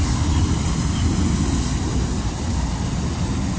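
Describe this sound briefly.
Wind buffeting the phone's microphone: a steady, low, rumbling noise.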